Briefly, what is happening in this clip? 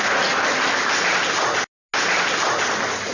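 Audience applauding, a dense patter of many hands.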